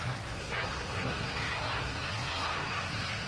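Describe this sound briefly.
A machine's motor running steadily with a high whine.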